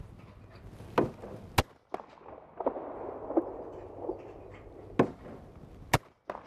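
Double-barrelled shotguns firing at clay targets: about five sharp reports at uneven intervals, the last two about a second apart.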